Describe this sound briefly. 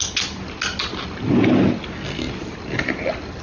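Wet lip smacks and mouth clicks from licking wing sauce off the fingers.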